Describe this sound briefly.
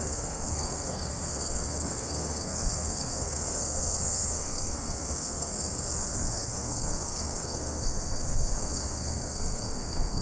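Cicadas shrilling in a steady, high, continuous buzz.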